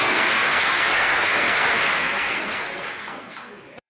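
Audience applauding steadily, fading out over the last second or so.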